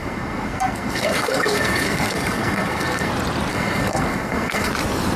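Water poured from a plastic jug into a Jetboil Sumo stove pot, splashing and trickling, with the pitch rising as the pot fills. A single sharp click comes about four and a half seconds in.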